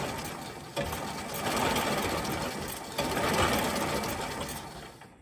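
Series-wound DC forklift motor spinning the tractor's transmission input shaft through a spider coupler that is not straight, so the drive wobbles: a dense mechanical rattle that surges about half a second in and again about two and a half seconds in, then fades away near the end as it winds down.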